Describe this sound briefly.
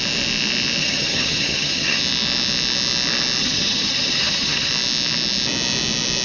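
AC TIG welding arc buzzing steadily while an AN10 fitting is welded onto a cast aluminium sump pan.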